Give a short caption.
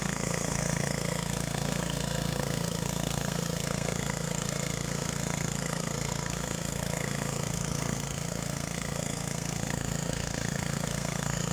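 Walk-behind motor hoe with a small vertical-shaft petrol engine running steadily under load as its rotary tines churn through dry soil.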